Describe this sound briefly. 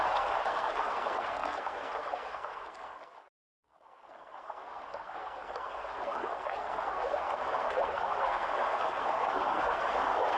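Shallow spring-fed stream rushing over rocks in a steady wash of water noise.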